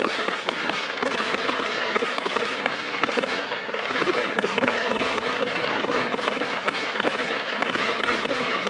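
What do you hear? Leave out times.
Fireworks display: many shells bursting together, a dense, continuous crackling and popping of bursts and crackling stars.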